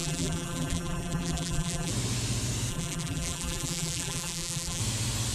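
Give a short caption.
Compressed air hissing steadily through a gravity-feed spray gun as black epoxy primer is sprayed.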